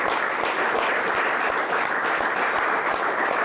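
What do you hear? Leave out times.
Audience applauding: many hands clapping densely at a steady level.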